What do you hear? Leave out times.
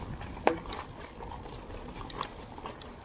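E-mountain bike riding over rough trail ground.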